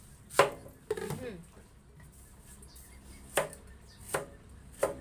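Cleaver-style kitchen knife chopping through a peeled mango onto a plastic cutting board: four sharp knocks, the loudest about half a second in and three more close together near the end.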